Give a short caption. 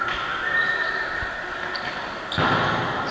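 Dodgeball game in a large, echoing sports hall: background crowd noise with short squeaks of shoes on the court floor.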